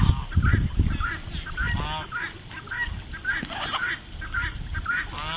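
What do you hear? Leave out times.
Call ducks and domestic geese calling together.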